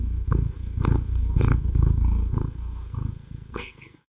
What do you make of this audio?
Cat purring
kitten, happy, cat, kitty, animal, feline, meow, purr, purring